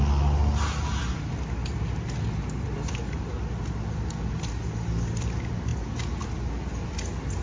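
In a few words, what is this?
traffic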